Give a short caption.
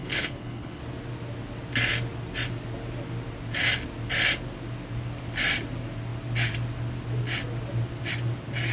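J.A. Henckels straight razor scraping through lathered beard stubble in short strokes, coming in quick runs of several strokes with pauses between. A steady low hum sits underneath.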